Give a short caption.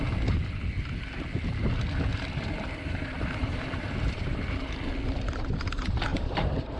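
Wind buffeting the action camera's microphone while a full-suspension mountain bike rolls fast over a dirt trail, its tyres crunching on the ground and the bike rattling over bumps.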